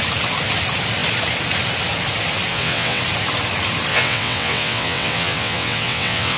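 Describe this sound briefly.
Steady hiss of river water flowing.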